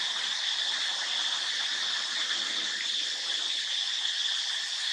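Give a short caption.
Steady, high-pitched chorus of calling insects that runs on without a break.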